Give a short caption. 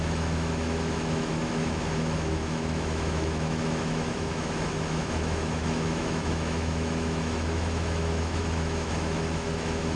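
Single-engine piston airplane's engine and propeller running steadily at cruise power, heard inside the cockpit as an even drone with a low hum and a hiss of airflow.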